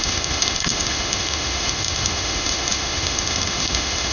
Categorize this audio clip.
Sound effects > Natural elements and explosions